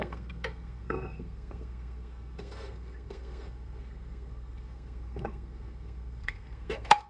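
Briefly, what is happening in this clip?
Kitchen prep noises.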